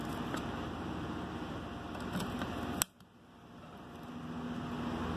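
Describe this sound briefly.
Scattered small clicks and light scraping of a test-light probe and small screwdriver prying at a melted fuse holder on a car amplifier's circuit board, over steady background noise.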